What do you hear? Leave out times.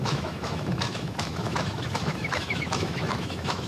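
Horse's hooves clip-clopping as it pulls an open carriage.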